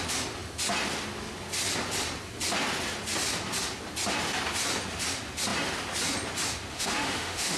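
Power forging hammer striking a white-hot steel billet in a steady rhythm of about two blows a second.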